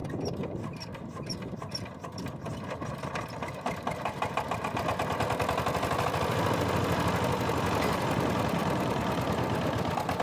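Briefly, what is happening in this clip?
Single-cylinder diesel engine of a Sifang walk-behind power tiller running with a rapid, even knock.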